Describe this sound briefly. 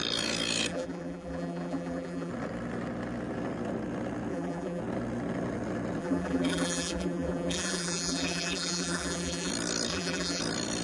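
Bench grinder running steadily while a steel lawn mower blade is pressed against the spinning wheel to sharpen its cutting edge, giving a harsh, high grinding over the motor's hum.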